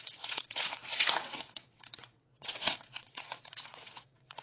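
Clear plastic wrapper of a hockey card pack crinkling in several bursts as it is handled and the cards are pulled out of it.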